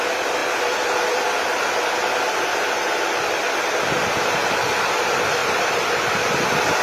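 Loud, steady whir of a room of ASIC cryptocurrency miners, their power-supply cooling fans running, with a faint steady hum through it. A deeper rumble comes in about four seconds in.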